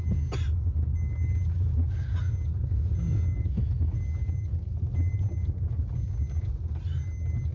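Car driving slowly over a rough dirt track, heard from inside the cabin: a steady engine and road rumble with occasional knocks from the bumps. A faint beep repeats now and then.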